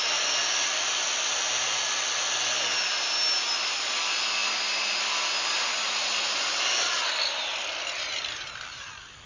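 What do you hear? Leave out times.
Handheld circular saw ripping a 15-degree bevel along the length of a thick wooden sill board.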